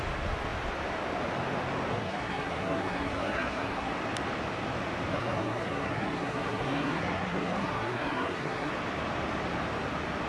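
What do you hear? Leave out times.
Jet airliner engines at takeoff power during a departure roll.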